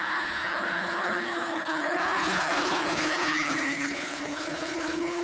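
Several racing motorcycles passing at speed on a closed public road, their engines running hard at high revs. The loudest pass comes about one and a half seconds in, with engine pitches dropping as the bikes go by.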